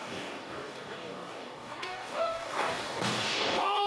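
A single sharp crack of a hockey stick striking the puck on a shootout shot, about three seconds in, heard over the echoing hubbub of an ice rink. Voices call out just before the crack and again near the end.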